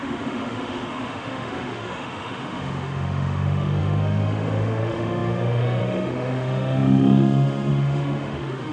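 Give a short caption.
A vehicle engine running.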